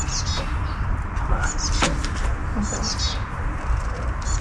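Hydraulic floor jack being pumped by hand under a car's front end, a short high squeak with each stroke about every second and a half, and one sharp click about two seconds in.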